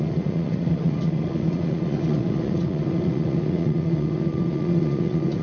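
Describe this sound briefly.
Steady drone inside the cabin of an Airbus A320 on the ground after landing.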